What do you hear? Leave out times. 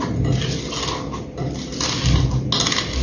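Hands squishing and kneading clear slime mixed with plastic beads, sprinkles and glitter: faint, irregular sticky crackles and small clicks.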